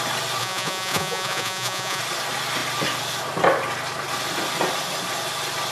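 Kitchen tap running steadily, with three sharp clinks of kitchenware being handled at the sink: one at the start, one about halfway through and one near the end.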